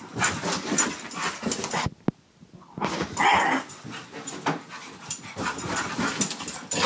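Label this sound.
dog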